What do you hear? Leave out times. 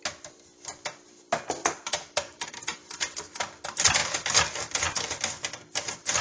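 Cucumber being cut and sliced.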